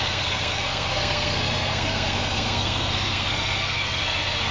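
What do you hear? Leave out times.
Band sawmill running and sawing waru wood: a steady drone from the drive with a hiss above it, even throughout with no pauses.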